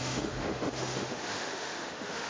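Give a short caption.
Rigid inflatable boat under way: its engine running steadily, with water rushing and splashing along the hull and wind buffeting the microphone.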